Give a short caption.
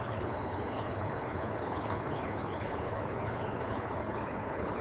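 Outdoor pond ambience: small birds chirp throughout over a steady low background hum, and faint Canada goose calls come now and then.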